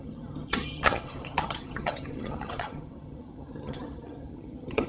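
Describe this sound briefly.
Damp potting soil dropped and pressed by hand into a pot around a young chikoo plant's stem: soft squelches and rustles with scattered light clicks and knocks.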